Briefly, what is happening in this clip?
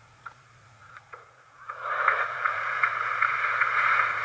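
Table tennis ball clicking faintly and irregularly off bats and table during a rally.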